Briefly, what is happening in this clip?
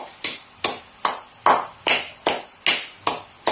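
Pestle pounding seeds in a small hand-held mortar.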